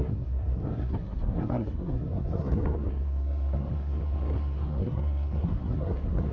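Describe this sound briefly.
Wind buffeting the microphone of a bonnet-mounted camera on a Subaru Outback driving up a rocky four-wheel-drive track, with a heavy steady rumble and irregular crackle of tyres on loose stones.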